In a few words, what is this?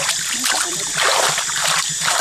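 water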